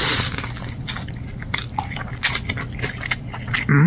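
A person biting into a Whopper burger with lettuce, a short crunchy rustle, then chewing with small wet mouth clicks. Near the end a short, loud hummed vocal sound from the eater.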